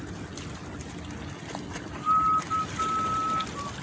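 Someone whistling a short tune: a few held notes at one pitch, then shorter notes stepping down, starting about halfway in, over a steady low background rumble.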